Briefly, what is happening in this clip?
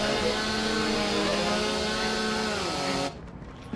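Power saw spinning up and cutting into metal, steady and loud.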